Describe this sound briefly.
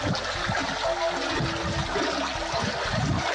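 Strong spring water welling up into a concrete basin, bubbling and splashing steadily.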